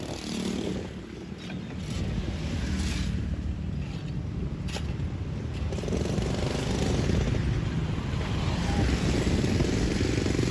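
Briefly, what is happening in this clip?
Motorbike and scooter traffic passing close by on a bridge roadway.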